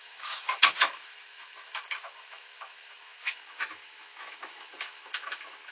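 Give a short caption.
Bar clamps and wooden cauls being fitted to a glued-up wooden slab: scattered clicks, taps and rattles of metal clamp parts and wood, with a few sharper knocks.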